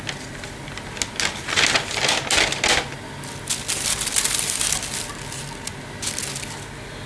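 Paper food wrapper and bag being handled: crinkling and rustling, with a cluster of sharp crackles about one and a half to two and a half seconds in and a softer, hissy rustle after.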